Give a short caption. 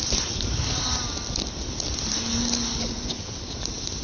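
Bicycle ride heard through a bike-mounted camera: crackling, rattling road noise full of small clicks, with a low rumble underneath.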